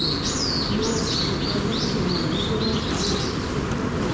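A small songbird singing a quick run of high, sweeping, warbling notes that starts just after the beginning and lasts about three seconds, then a few fainter notes near the end, over a faint steady outdoor background hum.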